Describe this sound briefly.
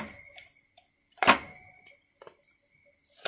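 Metal clinks and knocks of D-cell batteries and a chrome-plated metal torch body being handled.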